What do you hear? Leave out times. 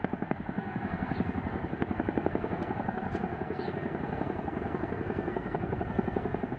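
CH-47 Chinook tandem-rotor helicopter flying low overhead, its two rotors giving a steady, rapid, even blade beat over the whine of its twin turbine engines.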